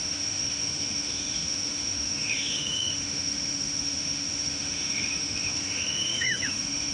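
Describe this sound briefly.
Bush ambience: insects keep up a steady high-pitched drone throughout, over a low steady hum.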